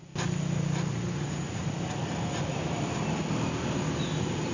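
Oxy-acetylene welding torch burning with a steady, loud rushing noise while it welds a steel bracket onto a motorcycle muffler; the noise starts suddenly about a third of a second in.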